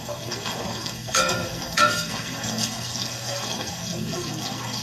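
Garlic sizzling in oil in a glass pot while it is stirred with a ladle. The ladle strikes the pot twice, about a second and a half and two seconds in, each a sharp ringing clink.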